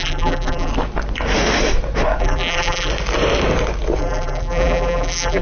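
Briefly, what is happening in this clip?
Close-miked biting and chewing of a crispy breadcrumb-coated fried bun with a soft red bean paste filling, a dense run of crunchy crackles and clicks.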